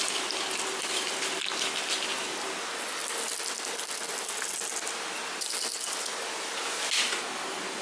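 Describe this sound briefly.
Julienned radish strips coated in chili seasoning being mixed and handled by hand.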